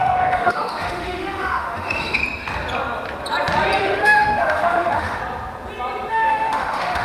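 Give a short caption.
Live sound of a basketball game in a reverberant sports hall: players and coaches shouting, with a basketball bouncing on the wooden court.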